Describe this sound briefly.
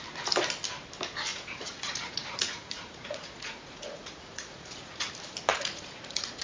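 Two Bolognese dogs playing rough-and-tumble. Their claws click and scrabble irregularly on a hardwood parquet floor, with the dogs' own vocal sounds now and then.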